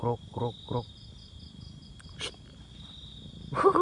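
Crickets trilling steadily in one high, even tone. Near the end a louder, short wavering call cuts in.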